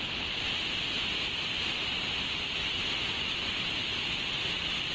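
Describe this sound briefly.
River water rushing out under the open gates of a barrage and churning downstream: a loud, steady roar of falling, foaming water.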